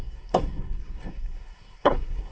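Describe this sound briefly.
Heavy wooden mallet pounding a timber rail, wood on wood.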